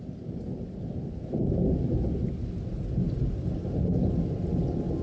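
Thunderstorm: steady rain with rolling thunder, fading in, then a heavier thunder rumble breaking in about one and a half seconds in and swelling again later.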